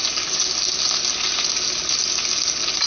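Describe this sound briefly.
Bacon sizzling in a pan.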